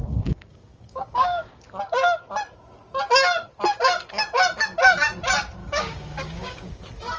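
Canada geese honking: a quick run of many short honks starting about half a second in, thickest in the middle and thinning out near the end. A brief low rumble cuts off just before the honking starts.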